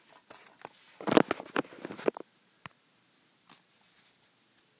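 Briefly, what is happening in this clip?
A small folded paper note being taken out and unfolded by hand.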